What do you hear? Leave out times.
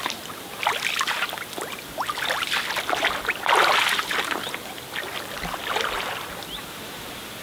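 Footsteps wading through shallow lake water: a run of irregular splashes and sloshes.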